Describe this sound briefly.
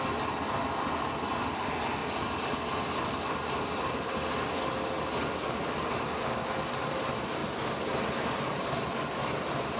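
Diesel locomotive engine idling close by: a loud, steady engine noise with a few held tones and no change in pace.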